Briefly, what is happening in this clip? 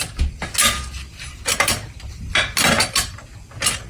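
Clutch plates of a ZF 8HP automatic transmission clinking and clicking against each other and the clutch drum as new friction plates and steel plates are fitted by hand.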